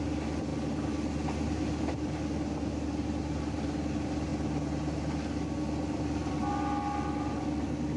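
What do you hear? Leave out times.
Alsthom diesel locomotive's engine working hard under power, a loud steady drone heard from the cab window, with the train's wheels running on the rails.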